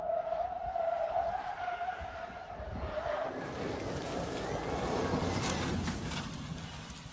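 Rally car running on electric power: a steady electric-motor whine over the rush of its tyres. About three and a half seconds in, the whine fades as a louder rush of tyre noise takes over, with a higher whine rising and falling within it.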